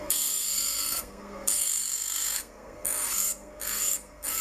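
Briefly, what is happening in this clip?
Bench grinder running while a steel skew chisel is pressed against its coarse grinding wheel in a series of passes, each a hiss of steel on stone.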